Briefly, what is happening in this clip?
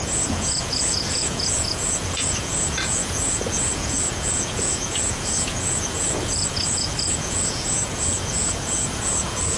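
Night insects chirping.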